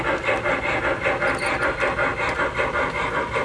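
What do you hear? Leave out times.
MTH model steam locomotive's onboard sound system (Union Pacific 2-8-2) playing a rapid, even steam chuffing as the train runs.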